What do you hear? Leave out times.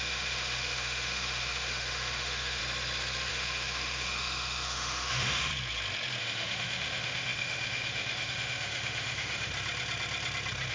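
Ariel Square Four motorcycle engines running.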